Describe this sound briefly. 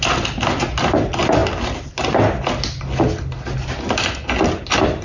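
Seat-belt webbing and metal belt hardware being handled and fitted by hand: irregular rustles with light clicks and knocks, as a bolt is being started into the seat mount.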